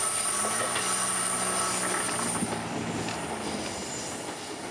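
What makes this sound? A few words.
crossing alarm, train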